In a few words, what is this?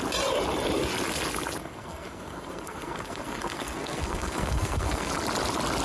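knife chopping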